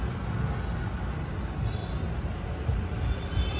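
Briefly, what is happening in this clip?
Steady low rumble of road traffic.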